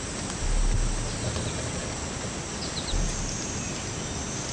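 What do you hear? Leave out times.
Woodland ambience of insects and birds.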